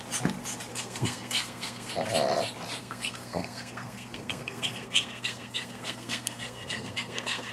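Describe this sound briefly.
Three-week-old Griffon Bruxellois puppies playing together.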